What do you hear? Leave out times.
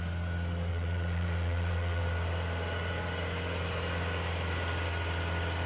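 Crop sprayer's engine running steadily under load, a constant low drone with no change in pitch.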